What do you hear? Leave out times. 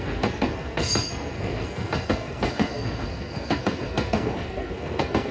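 E217 series electric train departing, its wheels clattering over rail joints at close range, with the clacks coming closer together as it gathers speed and a motor whine rising in pitch.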